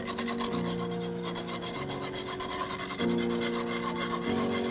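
A utensil scraping rapidly back and forth across the bottom of a small ceramic-coated frying pan, stirring milk powder, sugar and water into a sauce as it simmers and thickens. The scraping comes in a fast, even rhythm of several strokes a second.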